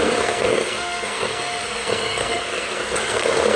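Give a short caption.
Electric hand mixer running steadily, its twin wire beaters churning flour and cocoa into a wet cake batter in a plastic bowl. A constant motor hum underneath, with the level swelling and easing as the beaters work through the batter.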